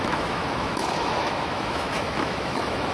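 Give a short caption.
Tennis rally on a clay court.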